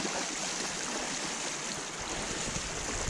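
Shallow river rushing over rocks, with splashes from wading steps in the water.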